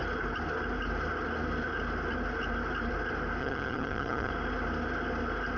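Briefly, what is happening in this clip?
Zetor 7340 tractor's four-cylinder diesel engine running steadily while driving along the road, heard from inside the cab, with a steady high whine alongside.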